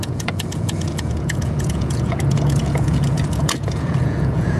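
Hands handling a rubber transmission-cooler hose and its metal hose clamp: a run of irregular small clicks and scrapes over a steady low hum.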